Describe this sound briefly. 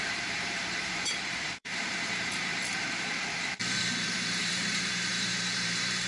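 Steady rushing hiss of water and running circulating pumps in a chiller plant pump room, broken by several brief dropouts.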